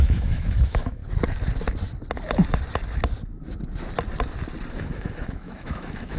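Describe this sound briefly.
Hookset on a bass.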